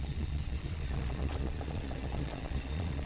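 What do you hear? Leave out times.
Steady wind rush on the camera microphone with the rumble of mountain-bike tyres rolling fast over a dirt trail.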